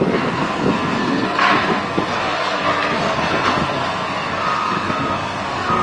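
Demolition excavators tearing into a building's concrete and steel: a steady din of heavy machinery and falling debris, with a sharp crash about one and a half seconds in. In the second half a vehicle's reversing beeper sounds in long, evenly repeated beeps.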